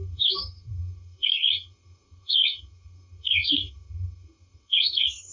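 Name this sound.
bird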